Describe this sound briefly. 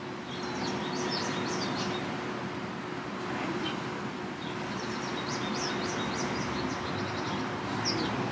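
Small birds chirping in several short bursts over a steady outdoor hum of traffic-like noise.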